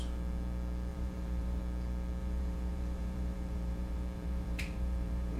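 Steady electrical mains hum with its overtones, with a faint click about four and a half seconds in and another near the end.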